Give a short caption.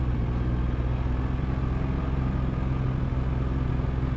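A vehicle engine running steadily with rumbling road noise while driving on a gravel road.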